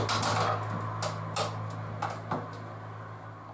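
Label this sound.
drill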